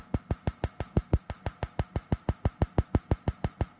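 Tattoo-removal laser firing pulses onto tattooed skin: a rapid, even train of sharp snaps, about six a second.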